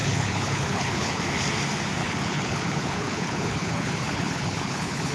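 Steady rumble of idling vehicle engines, with an even hiss over it.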